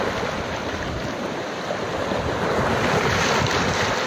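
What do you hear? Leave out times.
Surf washing on a sandy shore in steady noise that swells louder a few times, with wind buffeting the microphone in a gusty low rumble.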